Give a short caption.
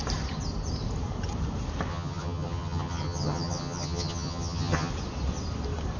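Outdoor ambience.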